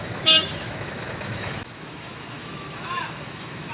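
A single short vehicle horn toot about half a second in, over the steady low hum of an idling bus engine. The level drops suddenly about two seconds in, to quieter traffic noise with faint voices.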